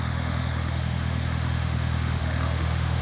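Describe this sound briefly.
Piston engine and propeller of a single-engine Cessna light aircraft running on the ground.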